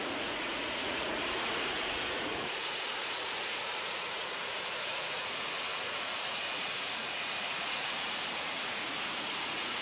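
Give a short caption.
F-35B stealth fighter's jet engine and lift fan running loud while hovering: a dense rush of exhaust noise with a steady high whine on top.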